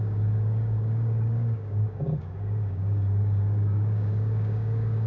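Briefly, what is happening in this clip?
Freightliner FLD120 Classic's diesel engine pulling on the road, heard from inside the cab as a loud, steady drone with scattered knocks and rattles. The engine note drops and rises a few times as the driver works the gear lever.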